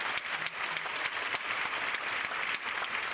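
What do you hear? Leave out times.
A large theatre audience applauding steadily, with dense, sustained clapping.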